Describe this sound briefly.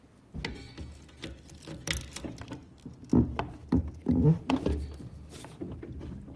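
Small socket ratchet clicking in short irregular runs as the engine-mount bolts under a mini bike frame are loosened, with occasional knocks of the tool against the metal.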